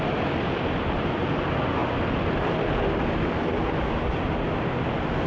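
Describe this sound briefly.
Jet engines of a twin-engine widebody airliner running steadily as it flares low over the runway just before touchdown, heard as an even noise.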